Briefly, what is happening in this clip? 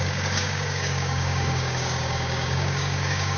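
Mini excavator's diesel engine running steadily while its bucket works at brick walls, with scattered knocks and clatter of falling bricks and rubble.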